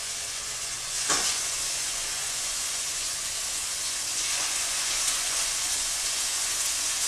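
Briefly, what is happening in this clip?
Seasoned chicken breasts sizzling in hot olive oil in a skillet as the pieces are laid in one after another with tongs.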